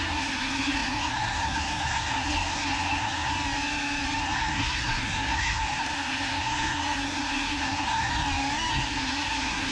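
GEPRC Cinelog 35 cinewhoop drone's motors and ducted propellers whining steadily, the pitch wavering slightly up and down with throttle.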